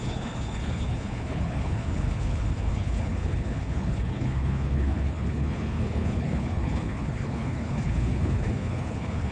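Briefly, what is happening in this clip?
Steady roar of airliner and bus engines on an airport apron.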